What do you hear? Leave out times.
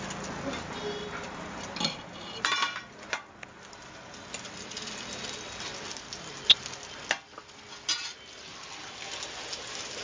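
Egg and parathas sizzling on a large flat tawa griddle.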